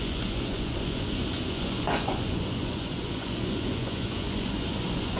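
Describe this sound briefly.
Shrimp, squid and onions sizzling steadily as they are stir-fried in a frying pan over high heat. A wooden spoon knocks and scrapes against the pan now and then.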